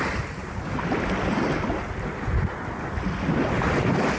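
Ocean surf with wind buffeting the microphone, swelling briefly louder about four seconds in.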